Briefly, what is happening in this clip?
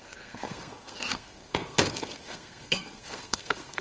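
Kitchen clatter: scattered clinks and knocks of a knife and carving fork working a ham roast on a wooden cutting board, along with pots being handled.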